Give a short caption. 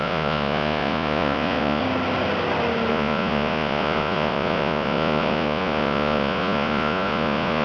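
Caterpillar D10 bulldozer's diesel engine working under load as it pushes dirt, its pitch rising and falling a couple of times.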